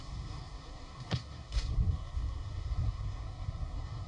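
A football struck once with a sharp thump as a footgolfer kicks it off the tee after a short run-up, followed by a low rumble.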